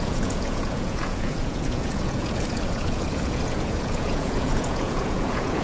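Steady rush of flowing water from a stream, with no breaks or single splashes.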